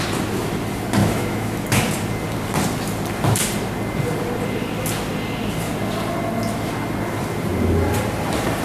Dpto. Prehistoria y Arqueología - Facultad de Filosofía y Letras, 28049 Madrid, España - People going up/down stairs
This recording shows the distinctive sounds of the stairs inside the faculty made by people walking through them.
You can hear:
- Sounds of steps going up and down stairs
- Some crackling sound from the stairs
- Feet crawling
Gear:
Zoom h4n
- Cristina Ortiz Casillas
- Erica Arredondo Arosa
- Daniel Daguerre León